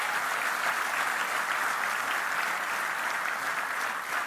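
Large seated audience applauding steadily, many hands clapping.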